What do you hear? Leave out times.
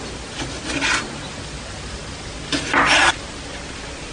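A santoku knife slicing cherry tomatoes in half on a wooden cutting board.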